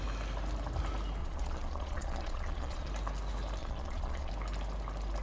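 Tomato-based curry sauce simmering in a large pan, a steady low bubbling with small scattered pops, over a constant low electrical hum.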